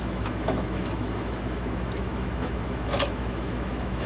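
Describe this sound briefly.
Scattered metallic clicks and clinks of hands and tools working a valve cover loose from a Ford 4.0L SOHC V6 and lifting it out, over a steady low hum.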